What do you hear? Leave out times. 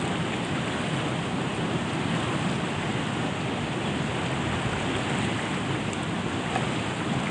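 Steady rushing of fast-flowing river water, an even noise without pauses or distinct splashes.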